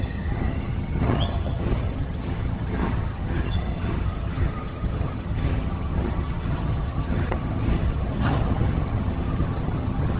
Taxiarchon, Corfu, Greece - Taxiarchon Square - Πλατεία Ταξιαρχών
Birds tweeting. Cars passing by. Even though there is not any street nearby, the engine sound levels are high.